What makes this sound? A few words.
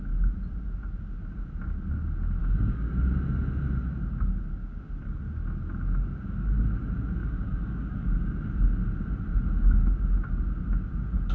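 SUV engine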